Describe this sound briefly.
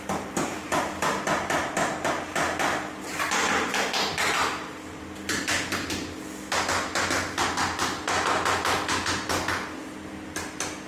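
A hammer tapping on slatted wall-cladding panels, fixing them in place, in bursts of quick light strokes with short pauses between.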